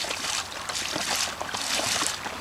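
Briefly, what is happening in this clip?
Someone wading through shallow floodwater.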